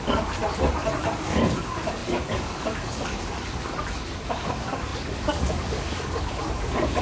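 Chickens clucking now and then, short scattered calls throughout, over a steady low background noise.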